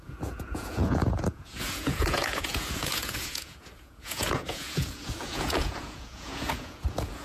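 Rustling and handling noise from a handheld camera being moved about while denim jeans are pulled up over an ankle boot, with a few light knocks. The sharpest knock comes a little past halfway.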